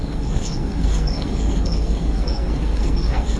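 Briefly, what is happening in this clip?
Small knife whittling a piece of wood by hand: soft scrapes and small irregular clicks as the blade cuts chips from the carving.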